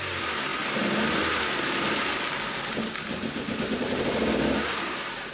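Kia Rio's four-cylinder engine starting up and running unevenly, struggling to keep running after being reassembled.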